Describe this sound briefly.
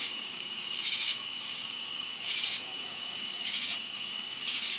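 Crickets chirping.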